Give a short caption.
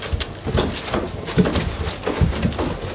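Golden retriever puppies making short, irregular grunting and squeaking sounds as they suckle from their mother.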